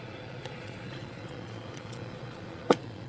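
Low steady background noise, then two sharp clicks near the end, the first much louder: a CB radio microphone's push-to-talk key being pressed ahead of a modulation test.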